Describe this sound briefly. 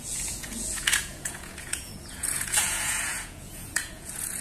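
Small plastic toy bus's pull-back motor whirring and clicking as it is dragged back across a smooth floor in several short strokes.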